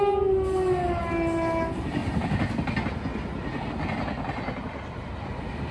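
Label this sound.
train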